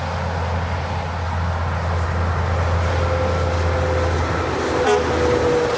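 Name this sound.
truck horn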